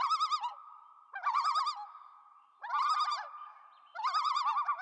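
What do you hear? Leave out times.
A bird calling over and over.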